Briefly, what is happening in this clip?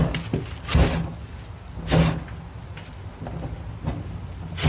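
Cleaning a walk-behind lawn mower: a few separate rubbing swishes of a rag on the engine.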